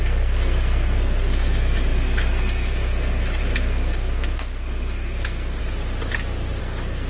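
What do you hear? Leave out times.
Hyundai County minibus engine idling, heard from the driver's seat inside the cab, with scattered small clicks from the heater and fan control knobs and dashboard switches being worked.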